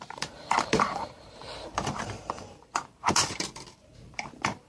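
Irregular clicks and taps from hands handling a cardboard-and-plastic toy box as it is being opened.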